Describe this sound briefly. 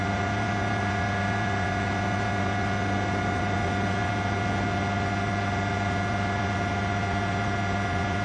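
Steady helicopter turbine and rotor drone inside the cabin, an even hum with several steady whining tones over it that do not change.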